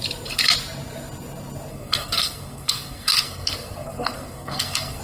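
Small spare plastic and metal phone parts clicking and rattling against each other and a clear plastic box as they are picked through by hand: about ten short, sharp, irregular clicks.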